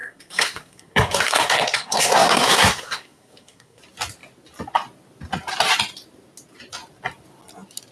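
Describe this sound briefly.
Foil wrappers of baseball card packs crinkling and rustling in irregular bursts as the packs are handled.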